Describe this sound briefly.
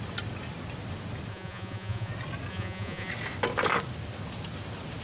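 Water poured from a canteen trickling faintly into a rifle-musket barrel.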